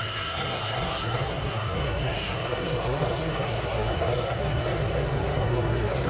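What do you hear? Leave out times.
Jet airliner's engines at takeoff power as it passes, a loud steady rumble with a faint high whine that slowly falls in pitch.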